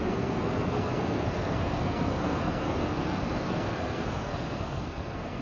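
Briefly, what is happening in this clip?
Rubber-tyred Taipei Metro trains: a VAL 256 pulling away with a rising motor whine.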